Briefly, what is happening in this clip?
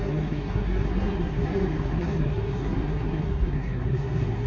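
Kioti 5310 compact tractor's diesel engine running steadily under way as the tractor drives along.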